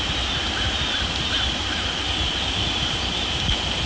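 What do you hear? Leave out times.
Outdoor pond ambience: a steady high-pitched drone over a low rumble.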